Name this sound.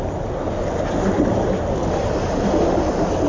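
wind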